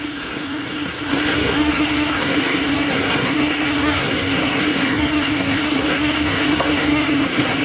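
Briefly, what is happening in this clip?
Belt-driven wood lathe running with a steady hum while a hand-held chisel cuts the spinning rosewood blank, a high scraping hiss.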